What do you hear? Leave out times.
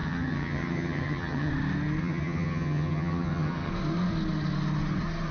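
Drift car engine revving up and down hard under throttle during a close tandem drift.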